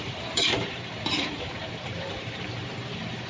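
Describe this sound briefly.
Metal spatula scraping and clanking against an aluminium wok as vegetables are stir-fried, in irregular runs of sharp strokes, over a steady faint sizzle from the pan.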